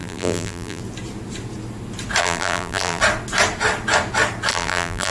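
Suspension of a Segway Ninebot ES4 electric scooter squeaking as it works, in a quick run of rubbing squeaks about two to three a second that starts about two seconds in. The suspension is worn in after nearly 6000 km, and the squeak persists despite lubrication.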